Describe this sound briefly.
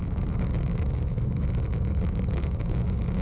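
Wind buffeting the microphone at road speed: a loud, steady low rumble.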